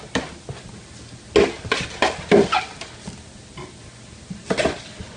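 Cardboard carton bumped and scuffed about on a tile floor by a playing kitten: a string of short knocks and scrapes, several in quick succession about one and a half to two and a half seconds in and another pair about four and a half seconds in.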